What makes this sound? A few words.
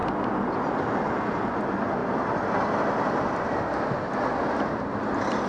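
road traffic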